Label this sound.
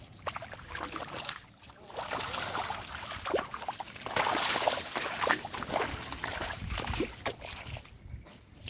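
water splashing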